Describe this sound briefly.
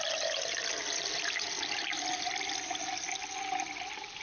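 Fizzing, bubbling liquid.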